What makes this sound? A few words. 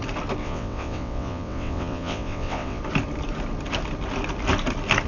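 toy gears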